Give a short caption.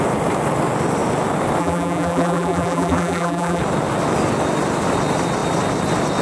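Engine of a moving vehicle running steadily, heard under loud wind rush on the microphone.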